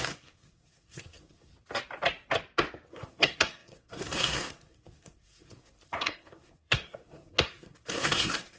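Tarot deck being shuffled by hand: three half-second rushes of cards about four seconds apart, with sharp taps and snaps of cards between them.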